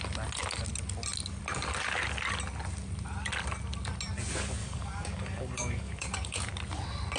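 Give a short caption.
Snail shells clinking and clattering against a metal pan as they are stirred with a ladle in boiling chili broth.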